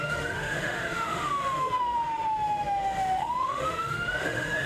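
Siren wailing in a slow cycle: the pitch climbs to a peak about a second in, slides slowly down, then climbs again from about three and a half seconds, one rise and fall roughly every four seconds. A steady low hum runs underneath.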